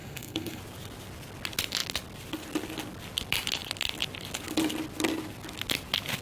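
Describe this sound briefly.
Dry, uncooked instant ramen noodle blocks being crushed and broken apart by hand.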